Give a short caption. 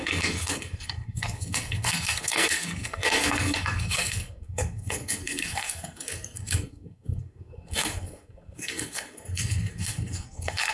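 A Magic Pops popping candy sachet being crinkled and opened in the hands.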